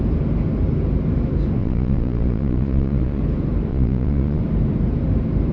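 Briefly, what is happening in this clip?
Scania city bus heard from inside the passenger cabin, its engine and running gear giving a steady low rumble.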